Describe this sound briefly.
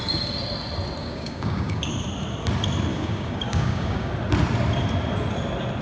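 Basketball game sounds in a gym: the ball bouncing on the wooden court and sneakers squeaking in short chirps as players run, with occasional player shouts.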